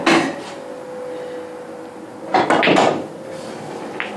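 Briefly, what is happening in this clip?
Pool balls clacking on the table: cue-on-ball strikes and ball-on-ball collisions.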